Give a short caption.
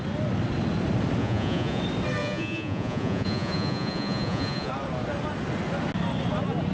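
Busy road traffic with vehicle horns tooting.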